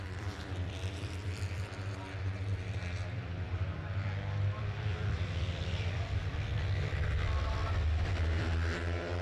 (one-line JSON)
{"title": "Lillingstone Dayrell with Luffield Abbey, UK - british motorcycle garnd prix 2013 ...", "date": "2013-09-01 14:44:00", "description": "moto3 race 2013 ... warm up lap and first few race laps ... lavalier mics ...", "latitude": "52.07", "longitude": "-1.02", "timezone": "Europe/London"}